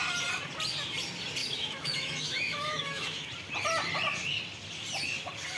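Chickens clucking, with many other caged birds chirping and squawking. The short calls overlap throughout.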